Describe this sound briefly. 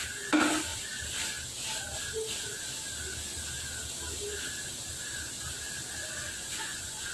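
Crumbled paneer sizzling in oil in a nonstick kadai while a wooden spatula stirs it, knocking and scraping against the pan.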